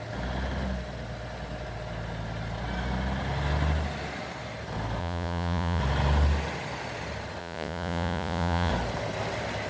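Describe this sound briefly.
Old flatbed semi truck's diesel engine driving off and pulling around a gravel yard, its revs rising and falling several times as it works through the gears.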